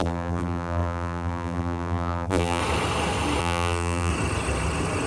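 A finger flicks a three-lobed fidget spinner with a sharp click. A second flick about two and a half seconds in sets its ball bearings whirring with a steady hiss-like whir, over a low steady background rumble.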